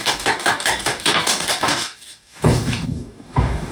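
Tarot cards being shuffled by hand, a quick run of light card slaps at about six a second that stops about halfway through. Then two dull thumps on the table.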